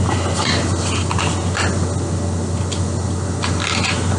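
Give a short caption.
A few scattered light taps, clicks and rustles of packaging and small items being handled on a table, over a low steady hum.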